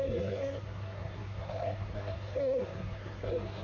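Baby macaques giving thin, high coo calls: one long coo at the start, then several shorter ones.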